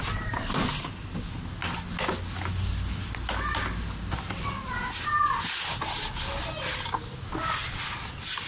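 A cloth wiping foam cleaner off an engine, in irregular swishing strokes with a few light clicks as it catches on the parts.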